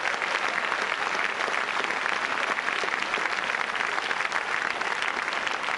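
A large audience applauding: many people clapping at once in a steady, dense patter.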